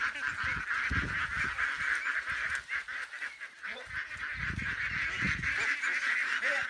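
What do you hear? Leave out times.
A flock of poultry calling in a dense, steady chatter.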